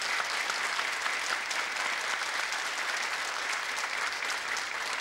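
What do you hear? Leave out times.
A roomful of people applauding, steady.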